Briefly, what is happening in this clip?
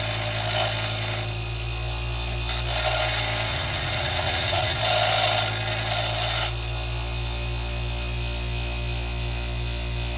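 Bench grinder motor running with a steady hum while a steel spade drill bit is pressed against the grinding wheel to sharpen its cutting edges. The grinding comes in bouts.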